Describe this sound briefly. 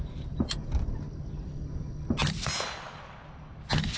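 Pickup truck rumbling as it rolls, fading out as it comes to a stop, with a few small rattles.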